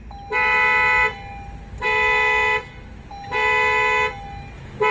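Car horn of a 2015 Acura ILX sounding in repeated blasts, four in a row, each under a second long and about a second and a half apart: the car's security alarm has gone off during key programming.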